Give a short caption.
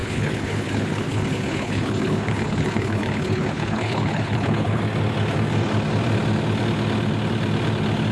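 Mahindra Yuvo 475 DI tractor's diesel engine running steadily under load, driving a Saggu groundnut thresher that is threshing peanut plants; the engine hum sits under a constant rushing noise from the working machine.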